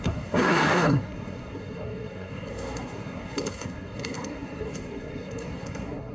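Packaging being handled: one loud rustling scrape of foam and plastic wrap lasting about half a second, about half a second in, then scattered light clicks and rustles as the model is handled.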